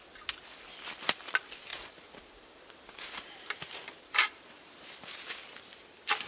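Irregular sharp snaps and crunches of dry twigs and brush being handled and stepped on in snow and leaf litter, the loudest a little past the middle.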